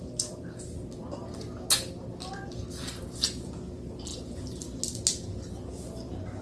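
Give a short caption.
Close-up eating sounds of fried frog eaten by hand: wet lip smacks and chewing clicks, a handful of sharp ones scattered through.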